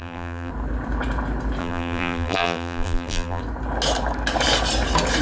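Metal kitchen tongs clinking and scraping against a stainless steel saucepan as they push butter around in hot sauce to melt it. A few sharp clicks come first, one loud clink about two and a half seconds in, then denser scraping and clattering in the second half.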